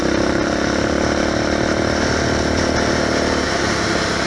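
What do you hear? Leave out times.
Lifan 250 four-stroke pit bike engine revving hard under way.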